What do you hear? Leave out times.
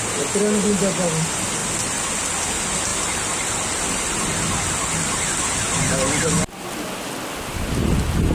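Steady rain falling on a wet road.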